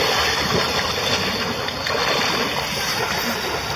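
A man swimming through icy pond water, splashing and breaking thin ice with his arms, with small clicks of ice among the steady splashing.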